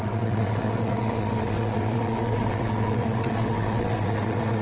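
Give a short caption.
Thermotron environmental test chamber running at high temperature, its circulating fan and machinery giving a steady hum with a few fixed tones.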